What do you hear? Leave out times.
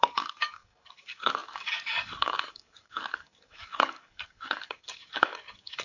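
Biting and chewing pieces of a small red clay pot (diya): a run of sharp, irregular crunches as the hard clay breaks between the teeth, with quieter chewing between bites.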